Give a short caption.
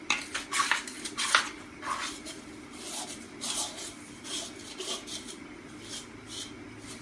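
Hands mixing flour in a large aluminium basin: irregular clinks, knocks and scrapes against the metal bowl, over a steady low hum.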